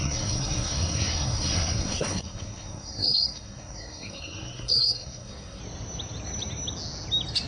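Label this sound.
red-winged blackbird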